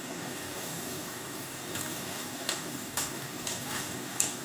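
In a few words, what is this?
wok stir-frying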